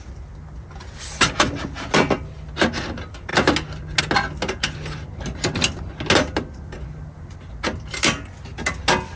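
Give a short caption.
A Campingaz portable gas stove being handled and set up: a run of sharp clicks and metal clatter from its pot supports and cartridge compartment.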